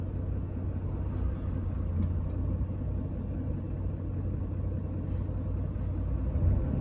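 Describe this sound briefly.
Mercedes-Benz Citaro city bus heard from inside the passenger saloon, its engine running steadily.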